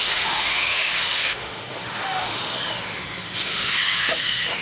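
Radio-controlled monster truck running in a freestyle run, its motor whining up and down in pitch. Loud for the first second and a half, quieter in the middle, picking up again about three and a half seconds in.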